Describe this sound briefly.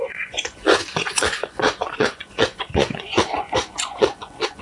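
Close-miked chewing and biting of spicy noodles and rice, with crunching from napa cabbage kimchi and small clicks of the spoon and chopsticks.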